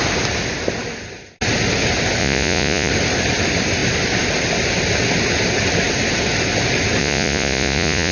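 Steady rushing noise of a swollen, flowing river. The sound fades out to silence just under one and a half seconds in, then snaps back.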